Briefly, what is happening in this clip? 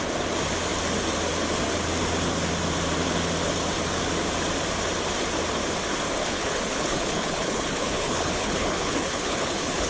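Steady rush of creek water pouring over a small falls and through fast white-water riffles.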